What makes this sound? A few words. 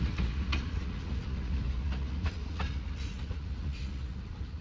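diesel train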